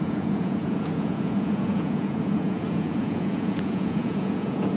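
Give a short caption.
Steady cabin noise of an airliner descending on approach: the low, even rumble of the engines and rushing air heard from a window seat, with a few faint clicks.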